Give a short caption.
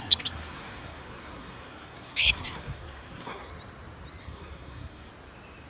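European goldfinch singing in short bursts of quick, high twittering chirps.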